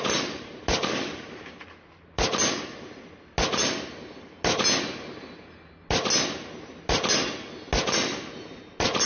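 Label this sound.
rifle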